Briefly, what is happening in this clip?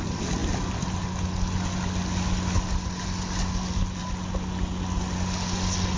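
Wind buffeting the microphone with a fluttering low rumble, over a steady low hum.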